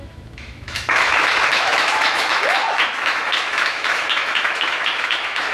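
The last held note of the string accompaniment dies away, then about a second and a half in a theatre audience breaks into loud, sustained applause with one cheer among it.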